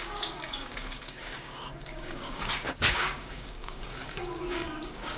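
Light clicks and scraping as a shower diverter knob is screwed by hand into the diverter's threads, with a couple of sharper clicks about three seconds in.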